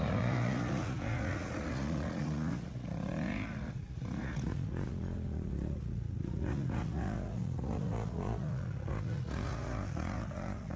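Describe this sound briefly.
Dirt bike engines revving hard on a muddy climb, the pitch rising and falling with the throttle as the bikes pull through the mud.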